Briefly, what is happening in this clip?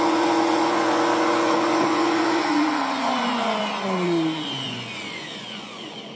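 Table-mounted router running at full speed with a steady high whine.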